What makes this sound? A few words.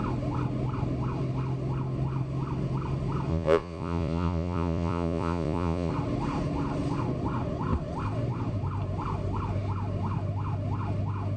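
fire truck siren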